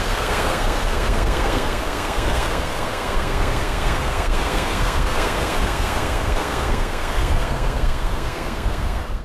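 Wind buffeting the microphone over the rushing wash of surf against the jetty, a steady noise with a heavy low rumble. It drops off sharply near the end.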